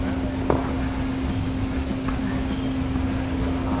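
Tennis rally on a clay court: a sharp racket-on-ball hit about three-quarters of a second in, with fainter ball knocks later, over a steady low hum.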